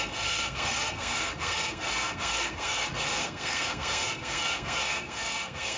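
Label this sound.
sandpaper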